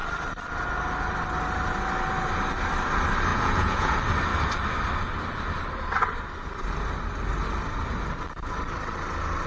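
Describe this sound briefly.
Go-kart engine heard from onboard the kart, running loudly with its pitch rising as it accelerates and falling back into the corners, over a heavy low rumble.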